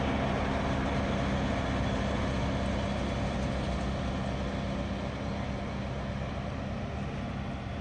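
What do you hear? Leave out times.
Diesel engine of a DEMU power car running with a steady low drone, with the train's running noise, slowly fading as the train pulls away.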